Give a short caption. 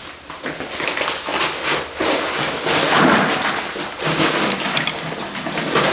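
Rustling of a paper sack of thinset mortar and dry powder pouring into a plastic bucket, with scraping and knocks.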